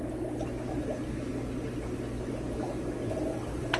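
Steady running and trickling water from aquarium filtration in a room full of fish tanks, over a low steady hum of pumps. There is one brief click near the end.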